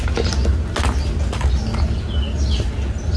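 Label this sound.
birds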